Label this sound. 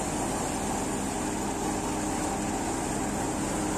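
thresher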